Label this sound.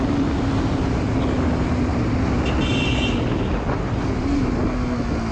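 motorcycle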